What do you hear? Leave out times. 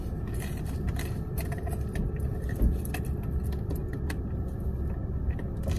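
Steady low rumble inside a parked car's cabin.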